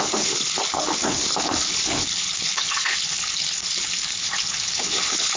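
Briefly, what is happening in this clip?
Whole peeled shallots frying in sesame oil in a metal kadai: a steady sizzle with the clicks and scrapes of a slotted metal spoon stirring them.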